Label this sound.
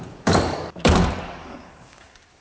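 car engine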